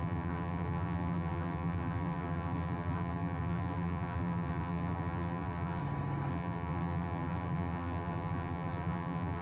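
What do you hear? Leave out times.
Electrolux Turbo Acqua Jet direct-drive top-loading washing machine spinning at full speed in its spin cycle: a steady hum with a constant whine over it.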